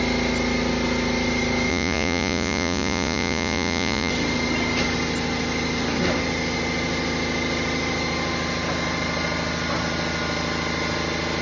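A motor or engine running steadily: a constant hum with a steady high whine on top.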